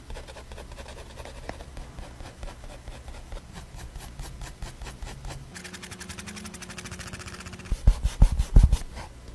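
Mechanical pencil scratching on paper in rapid short hatching strokes. About seven and a half seconds in, a few heavy low thumps are the loudest sounds, then the scratching goes on more quietly.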